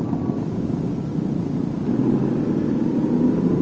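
Motorcycle engine running under a steady rushing noise while riding, its tone growing clearer and rising slightly near the end.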